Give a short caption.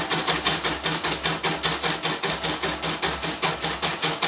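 CNY E900 portable embroidery machine stitching a design: a rapid, even clatter of the needle with the hoop stepping under it, over a faint motor whine.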